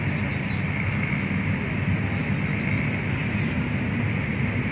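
Steady low rumble of outdoor background noise, with no distinct sounds standing out.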